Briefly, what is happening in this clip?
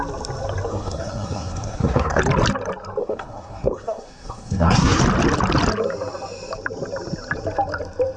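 Underwater sound of a scuba diver breathing through a regulator.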